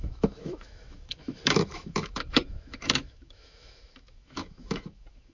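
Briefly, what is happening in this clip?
Rubber-mesh landing net, with a big northern pike inside, knocking and rattling against the boat deck as it is handled.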